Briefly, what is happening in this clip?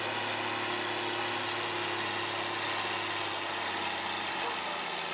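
John Deere 4230's six-cylinder diesel engine working hard under load while pulling a weight-transfer sled, at steady high revs.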